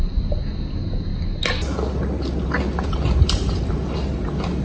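Pet monkey chewing and biting food, with scattered small clicks.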